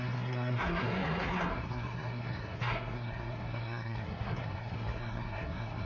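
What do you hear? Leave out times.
Dashcam car driving on a highway.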